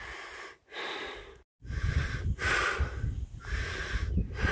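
A hiker breathing heavily, a run of breaths in and out about a second apart, over a low rumble on the microphone.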